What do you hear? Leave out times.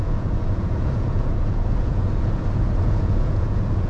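In-cabin sound of a 2013 Fiat Ducato 150 Multijet van cruising flat out on the autobahn at around 160 km/h: a steady low drone from its 2.3-litre four-cylinder turbodiesel under load, blended with wind and tyre noise.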